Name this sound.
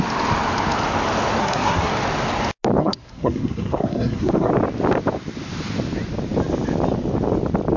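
wind noise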